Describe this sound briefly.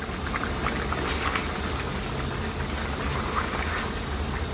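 Chicken and potato curry with a thin gravy bubbling at a steady simmer in a nonstick pan, over a constant low hum. A few light clicks come as a spatula stirs through it.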